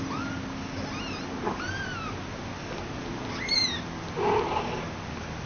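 Tiny Persian kittens, about two weeks old, mewing: about five short, high, thin mews, each rising and falling in pitch, the clearest about three and a half seconds in.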